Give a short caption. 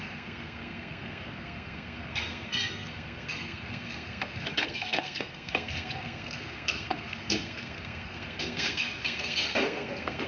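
Wooden spatula stirring seafood in a stainless steel stockpot, with irregular knocks, clinks and scrapes against the pot's side. A steady background noise runs underneath.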